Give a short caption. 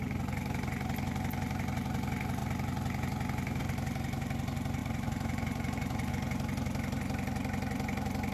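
Isuzu C240 four-cylinder diesel engine running steadily on a test stand with its transmission attached.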